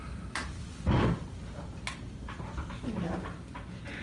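Light handling noises: two sharp clicks and a soft thump about a second in, as a toy is pulled from a Christmas stocking. A brief low hum of a voice comes near the end.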